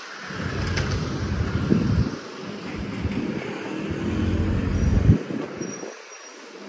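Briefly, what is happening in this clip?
Busy city-street traffic: a steady din of passing cars and vans with passers-by talking.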